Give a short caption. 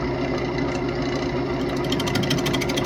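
Wood lathe motor running with a steady hum as a walnut crotch bowl blank spins.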